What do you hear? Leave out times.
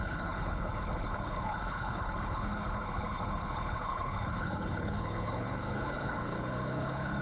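Motorcycle engine running, heard from on board the bike on a gravel track, with its pitch rising and falling several times as the revs change.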